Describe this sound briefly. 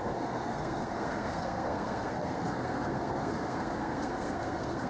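Passenger train running, heard from inside the carriage.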